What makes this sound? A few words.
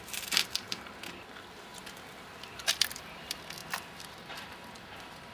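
ambience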